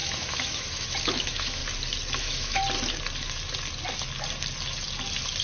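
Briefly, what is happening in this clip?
Sliced red onion, garlic and ginger sizzling in hot oil in a clay pot.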